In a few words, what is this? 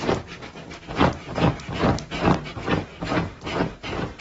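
dog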